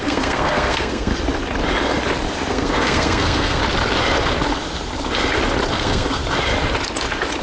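Mountain bike riding down a stony trail: tyres crunching and clattering over loose rocks and gravel with a steady low rumble, rougher and louder for a couple of seconds from about three seconds in.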